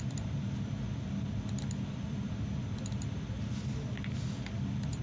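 Computer keyboard typing and clicking in short clusters of quick clicks, with pauses between them, over a steady low hum.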